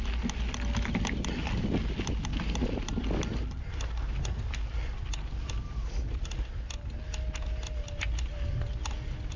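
Mountain bike ridden over a rough trail: steady wind rumble on the microphone with many quick, irregular clicks and rattles from the bike.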